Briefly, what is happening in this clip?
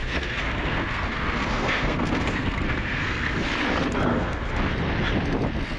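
Wind rushing over the microphone and knobby tyres rolling fast on hard-packed dirt during a mountain-bike descent, with scattered clicks and rattles from the full-suspension bike.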